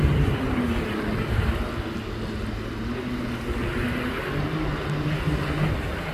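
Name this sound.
boat engine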